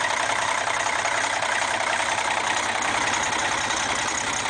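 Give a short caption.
1972 John Deere 4020 tractor's six-cylinder diesel engine running at a steady idle, heard close to the engine.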